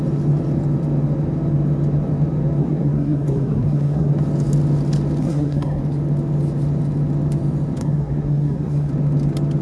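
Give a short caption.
Airbus A319 cabin noise during taxi: the jet engines running at idle, a steady low hum with a couple of constant droning tones and no spool-up.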